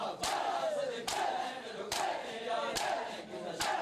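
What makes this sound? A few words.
chest-beating crowd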